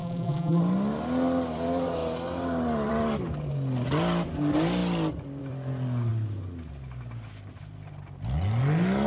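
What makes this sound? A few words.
car engine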